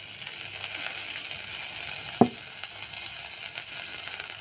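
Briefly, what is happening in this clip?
Sliced onions sizzling in a hot metal kadhai as cooking oil is poured over them.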